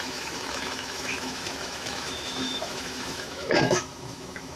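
A pot of pork curry simmering faintly. About three seconds in, a stainless steel lid clanks down onto the pot with a brief ring, followed by a lighter knock near the end.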